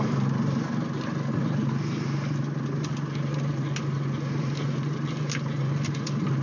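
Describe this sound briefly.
Boat engine idling steadily, a low even hum under wind and water noise, with a few faint clicks.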